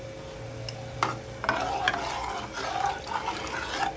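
A spoon stirring lentils and water in a pressure cooker, the liquid sloshing unevenly for a couple of seconds, with one knock just over a second in.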